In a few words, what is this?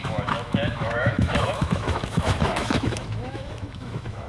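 horse hooves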